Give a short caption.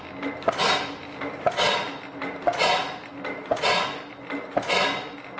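10 HP Schleicher Schumm slide-valve gas engine running at speed on propane.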